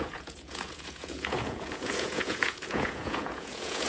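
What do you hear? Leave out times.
Hands squeezing and kneading crumbly gym chalk coated in purple Holi powder, with repeated dry crunching and crinkling as chunks break down into powder.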